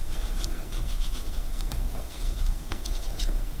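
A Tim Holtz watercolour pencil scratching and rubbing over embossed watercolour paper, a faint, uneven scribbling with a small click about three seconds in.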